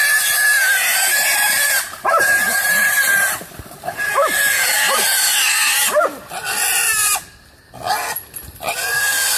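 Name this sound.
dogs and hog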